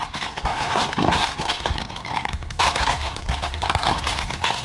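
Crinkling and rustling of a Funko Mystery Mini cardboard blind box as it is torn open and its flaps unfolded, with many small crackles and clicks.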